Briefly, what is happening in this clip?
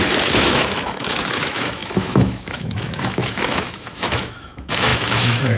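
Plastic mailer bag crinkling as a shoebox is pulled out of it.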